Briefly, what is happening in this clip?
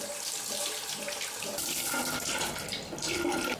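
Shower running.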